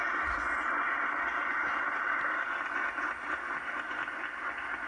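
Audience applauding, heard from an old videotape played back through a computer's small speakers, which makes it thin and hissy; the applause eases off a little in the second half.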